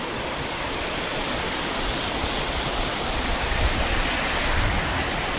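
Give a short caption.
Shallow river rapids rushing over stones, a steady even rush of water.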